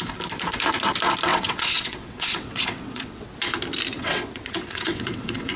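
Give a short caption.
Irregular sharp metal clicks and clanks from hand work on a Harley-Davidson Ironhead Sportster's transmission and shift mechanism.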